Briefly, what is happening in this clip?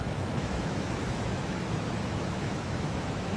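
Steady rushing roar of river water pouring over a dam spillway and churning into whitewater below.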